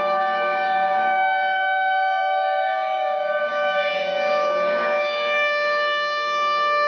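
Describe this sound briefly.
Two outdoor warning sirens sounding steady alert tones together: the Federal Signal 2001-130, an electromechanical siren with a rotating horn, and a Federal Thunderbolt.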